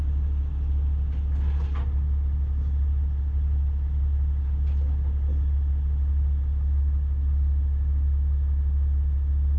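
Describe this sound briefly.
Diesel engine of a heavy 50-ton rotator tow truck running steadily as a deep, even hum.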